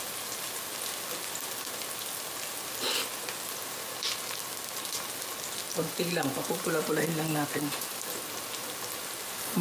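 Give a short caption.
Chopped onion and garlic sizzling steadily in hot oil in a nonstick pot as they sauté, stirred with a wooden spatula. There are a few sharp knocks of the spatula against the pot.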